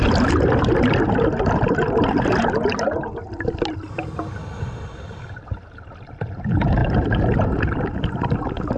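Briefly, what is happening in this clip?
Scuba diver breathing through a regulator underwater: long gurgling rushes of exhaled bubbles alternate with shorter hissing inhales, several breaths in a row.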